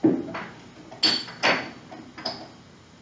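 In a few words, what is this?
knocks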